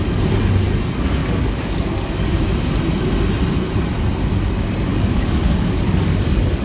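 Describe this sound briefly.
Freight train of container flat wagons rolling past close by: a steady rumble of steel wheels on the rails.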